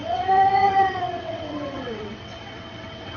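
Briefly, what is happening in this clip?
Cats yowling in a territorial standoff.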